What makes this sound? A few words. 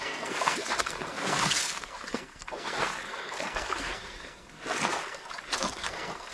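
splashing water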